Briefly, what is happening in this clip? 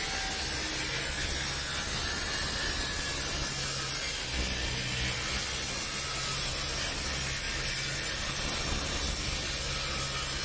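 Large angle grinder with a cutting disc running steadily while cutting into a rendered masonry wall, the disc grinding through the render.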